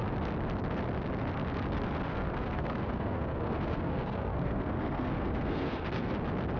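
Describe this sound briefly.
Heavy wind buffeting on a helmet-mounted camera's microphone as a snowboard rides down through powder, mixed with the hiss of the board sliding over snow. It runs steadily and loud.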